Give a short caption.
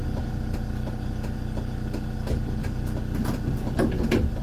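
Steady hum of a tram's on-board electrical equipment, heard inside the tram, with several fixed tones and a few scattered clicks.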